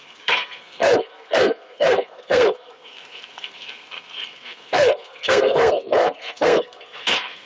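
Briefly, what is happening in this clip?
Cane Corso barking at a snake.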